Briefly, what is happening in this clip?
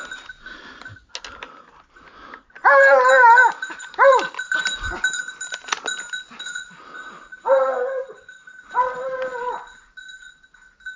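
Hunting hounds baying in drawn-out, wavering calls, several times over.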